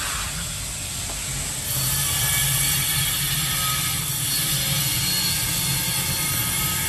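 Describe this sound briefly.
A hand-held sponge rubbed back and forth over glazed ceramic wall tiles, wiping grout off the tile faces.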